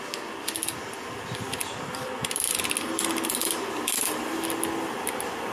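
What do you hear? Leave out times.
Panasonic GH5's rear control dial clicking through its detents under a thumb: a few single faint clicks.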